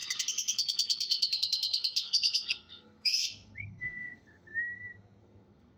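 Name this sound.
lovebird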